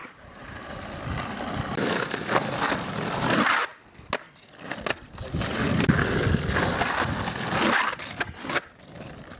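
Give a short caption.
Skateboard wheels rolling on asphalt and concrete, with several sharp clacks of the board against the ground.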